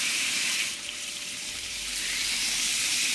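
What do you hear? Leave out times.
Marinated chicken thighs sizzling on a hot electric griddle, the sugary teriyaki marinade frying as the pieces go down.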